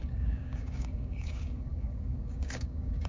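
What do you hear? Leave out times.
Paper trading cards being handled and slid one over another, with scattered soft scrapes and flicks.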